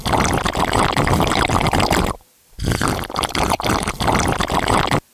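Spiced broth at a rolling boil in a stainless steel pot, bubbling with a dense crackle of pops. It breaks off briefly about two seconds in, resumes, and cuts off abruptly near the end.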